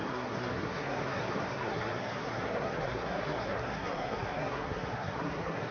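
Floodwater of a swollen stream rushing steadily.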